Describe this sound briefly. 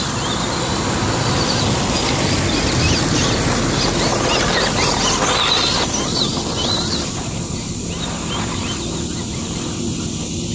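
Steady outdoor insect and cricket noise.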